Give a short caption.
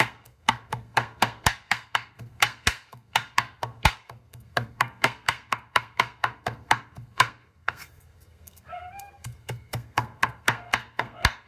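A cleaver chopping raw shrimp into a paste on a wooden cutting board.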